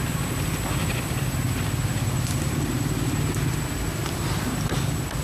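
A steady low engine rumble, with a few sharp clicks near the end.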